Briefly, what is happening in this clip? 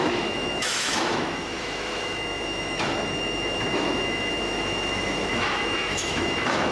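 CNC wood-cutting and sorting line running: a steady machine hum with a constant high whine, broken by regular sharp clicks and short bursts of air hiss from the pneumatic kickers along the sorting conveyor.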